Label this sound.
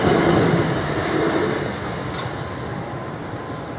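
train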